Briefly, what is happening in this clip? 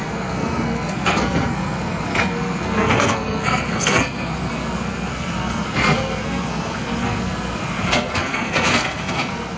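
Hitachi ZX hydraulic excavator's diesel engine running steadily while its bucket scrapes and knocks on loose rock, with frequent sharp clacks of stone.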